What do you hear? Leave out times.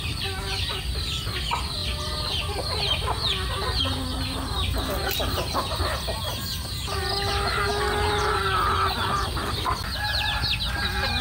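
Chickens clucking softly.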